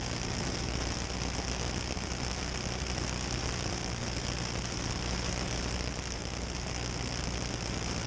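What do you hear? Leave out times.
Champ kart engine running hard at racing speed, heard from an onboard camera on the kart's cage. It holds a fairly steady note with only slight dips.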